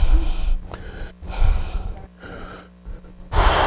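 A man's breathing in a pause: a few short airy breaths and a sigh, the last one, near the end, the loudest, over a faint steady hum.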